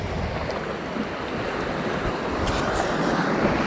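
Small sea waves washing over and draining off a rocky shoreline in a steady wash, with wind rumbling on the microphone.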